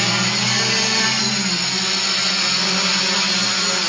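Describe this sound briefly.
Quadcopter's four electric motors and propellers buzzing in a low hover.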